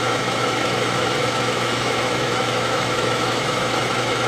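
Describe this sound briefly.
Steady, unchanging mechanical running noise: a constant whir with several held tones over an even hiss.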